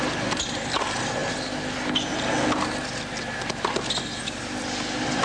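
Tennis ball struck back and forth by rackets in a baseline rally, beginning with a serve: sharp hits every second or so over a steady background murmur of court ambience.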